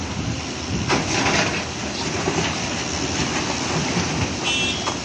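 JCB NXT 225LC M tracked excavator's diesel engine running under load as the machine swings and digs into broken quarry rock, with a louder stretch of rock scraping and clattering about half a second in. A short high-pitched squeal sounds near the end.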